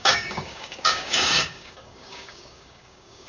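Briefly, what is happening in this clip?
Hand work on an exhaust pipe: scattered light clicks and knocks with a few short rubbing, scraping strokes.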